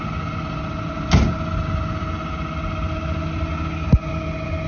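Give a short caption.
Automated side-loader garbage truck idling with a steady whine.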